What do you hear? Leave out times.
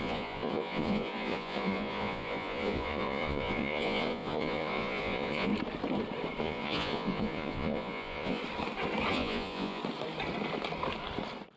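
Electric mountain bike ridden over an overgrown old railway track: tyres rumbling and knocking over sleepers and ballast, the bike rattling with each bump.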